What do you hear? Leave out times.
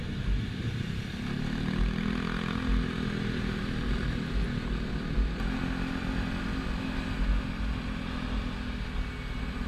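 Motorcycle engine running steadily while riding.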